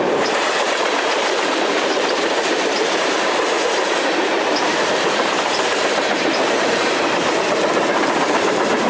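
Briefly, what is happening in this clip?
Freight cars of a fast-moving train rolling past close by, their steel wheels on the rails making a loud, steady rumble.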